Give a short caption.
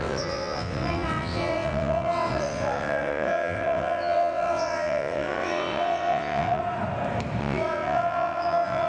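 Basketball game in a gymnasium: a ball bouncing on the hardwood court amid indistinct voices of players and spectators, echoing in the large hall.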